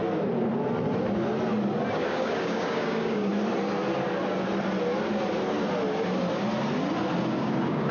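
Several winged 410 sprint car V8 engines running together on the dirt oval, their pitches rising and falling as the cars circle.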